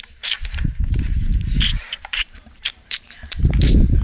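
Handling noise from the phone recording: low rumbling rubbing against the microphone in two stretches, about a second in and again near the end, with scattered small clicks and knocks.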